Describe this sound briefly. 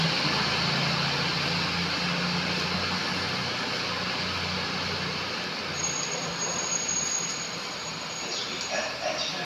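Class 222 Meridian diesel-electric multiple unit departing, its underfloor Cummins diesel engines running under power with a steady low hum.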